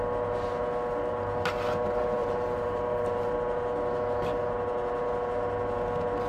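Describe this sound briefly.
Dough being worked by hand in a wooden kneading trough: occasional knocks and rubs of hands and dough against the wood, over a steady pitched drone.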